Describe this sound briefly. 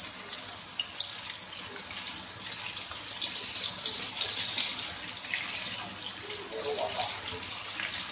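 Strips of canned luncheon meat frying in hot oil in a wok, sizzling with many small crackles.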